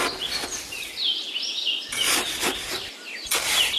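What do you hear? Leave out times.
A small wooden-handled trowel scrapes and crunches into damp sand in repeated short strokes, digging out clumps. Birds chirp and trill throughout, in several separate phrases.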